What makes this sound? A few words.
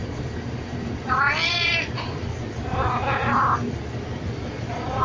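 cat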